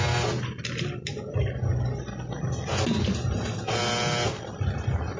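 A sharp clink about two and a half seconds in as a glass pan lid comes off, with two short buzzing sounds, one at the start and one about three and a half seconds in.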